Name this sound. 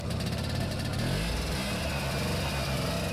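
car engine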